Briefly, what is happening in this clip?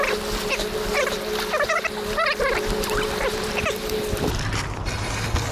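Animal calls.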